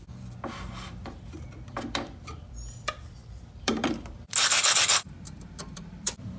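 Scraping and rubbing handling noises, with one loud rasping scrape of under a second about four and a half seconds in.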